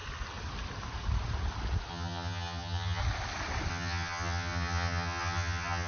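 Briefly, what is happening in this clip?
A tiered fountain's water jets splashing and pouring into its basin.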